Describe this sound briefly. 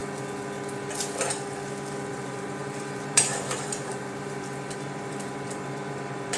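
Metal spatula clinking and scraping against a frying pan as fried rice is worked in it, with a handful of sharp knocks.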